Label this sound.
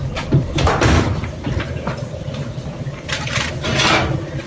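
oven door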